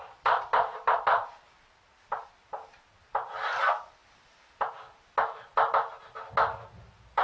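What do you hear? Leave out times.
Chalk writing and drawing on a blackboard: quick bursts of short scratches and taps as figures are written and lines are ruled, with brief pauses between them.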